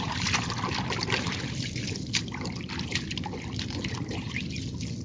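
Shallow pond water trickling and splashing lightly as hands work inside a fine-mesh fishing net gathered in the water, with many small scattered drips and splashes.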